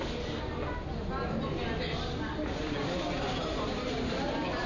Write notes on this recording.
samstag, markt, discount bäckerei / saturday, market, discount bakery